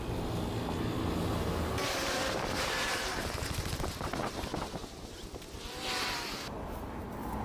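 Road traffic running by on a freeway on-ramp, with wind on a body-worn camera's microphone. Irregular knocks and rustling come around the middle.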